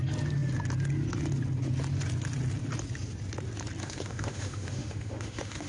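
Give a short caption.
A dry red dirt chunk being crumbled by hand, giving scattered crackles and small crunches as pieces break off and drop into the watery mud below.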